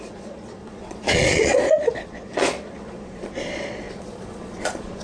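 A short, breathy burst of laughter about a second in, followed by a shorter second laugh.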